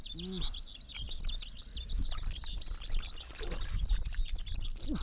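Many small birds chirping continuously in quick, short, high calls, over a steady low rumble and scattered knocks.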